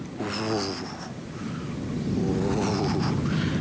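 Low rumble from the erupting La Palma volcano, coming in surges every few seconds. Here it swells steadily louder through the second half. A man sighs near the start.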